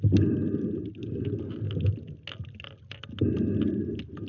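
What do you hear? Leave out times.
Muffled underwater rumbling and gurgling of water around a camera held underwater by a swimming spearfisher.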